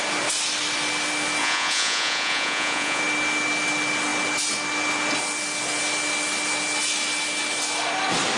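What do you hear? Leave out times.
Hot forging press line with water spray running: a loud steady hiss over a constant hum, with a few sharp knocks.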